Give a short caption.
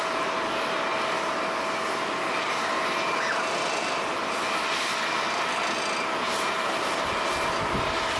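Steady jet engine noise of a Skymark Airlines Boeing 737-800 as it lands and rolls out on the runway, with a thin steady whine running through it.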